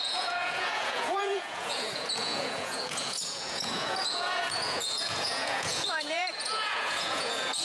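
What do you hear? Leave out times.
Spectators chattering in a large, echoing gymnasium during a basketball game, with a basketball bouncing on the hardwood court.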